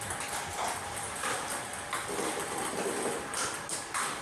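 Table tennis rally: irregular sharp knocks of the celluloid ball on paddles and the table, roughly one to two a second, over a faint steady whine from the Gorilla ball robot's feeding motor.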